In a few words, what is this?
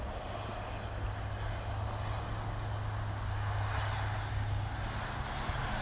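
engine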